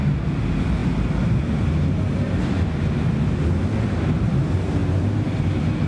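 Nissan Skyline R32 GT-R's engine idling with a steady low rumble as the car creeps along.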